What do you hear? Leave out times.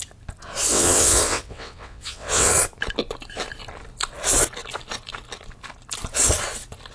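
Close-miked eating: bites into a kielbasa sausage and chewing, heard as a string of separate crunchy, wet bursts with short pauses between them.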